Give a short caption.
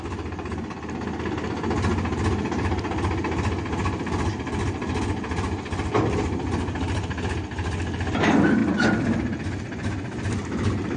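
Powertrac Euro 50 tractor's three-cylinder diesel engine running steadily with a rapid, even beat while it tows a thresher.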